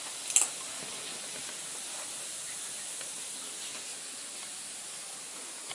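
Steady, even hiss of room tone and recording background noise, with a brief crackle about half a second in.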